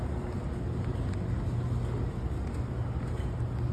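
Steady low rumble of road traffic, with a few faint footsteps on a concrete sidewalk.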